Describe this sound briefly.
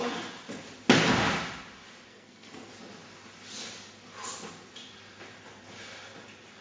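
A person thrown onto a tatami mat in aikido practice.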